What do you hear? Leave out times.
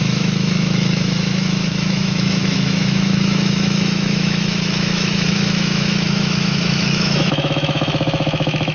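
Small motorcycle engine running at steady road speed.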